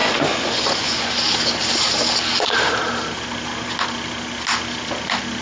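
Fingers scraping and rustling at the small cardboard box of an Apple AirTag as it is being opened, faint, with a few short sharp clicks of the card and tabs in the second half.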